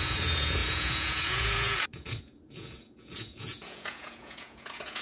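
Cordless drill running as it drills out a bolt hole in an aluminium small-engine cylinder to a smooth bore for a Helicoil thread insert. The motor's pitch dips near the start and comes back up about one and a half seconds in, and the drill stops abruptly about two seconds in. Light clicks and knocks follow.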